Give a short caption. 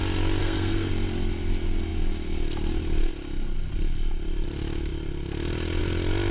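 Dirt bike engine running while it is ridden along a gravel trail, its pitch rising and falling with the throttle and gear changes.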